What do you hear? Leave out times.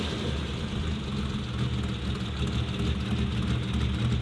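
A 1957 Ferrari Testa Rossa replica's engine running as the car pulls away at low speed.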